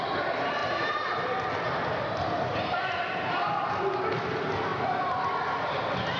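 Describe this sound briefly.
Basketball dribbled and bouncing on a hardwood gym floor, under a steady hubbub of indistinct spectator voices echoing in the hall.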